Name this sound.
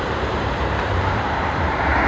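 traffic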